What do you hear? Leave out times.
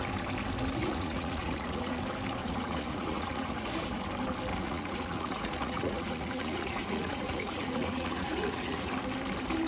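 Thin curry gravy in a wok being stirred with a metal ladle, the liquid trickling and pouring off the ladle back into the pan over a steady, quiet simmer.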